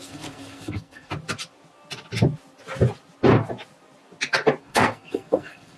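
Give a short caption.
Irregular clicks, knocks and scrapes of an old cordless drill's plastic and metal housing being handled on a wooden workbench, with a screwdriver working at the housing screws.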